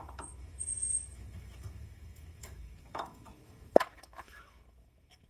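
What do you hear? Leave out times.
Metal clinks and knocks of a hook spanner wrench and parts being handled on a lathe's spindle pulley and nut, over a low steady hum.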